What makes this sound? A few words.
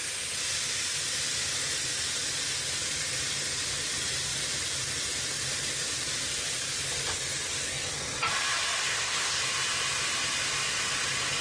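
frying meat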